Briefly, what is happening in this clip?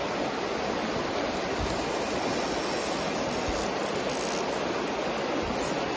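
Steady rush of a shallow river running over stones.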